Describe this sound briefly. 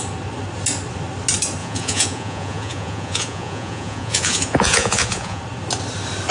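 K'nex plastic rods, connectors and a gear clicking and knocking against each other as they are handled and fitted together. Irregular sharp clicks, a few at a time.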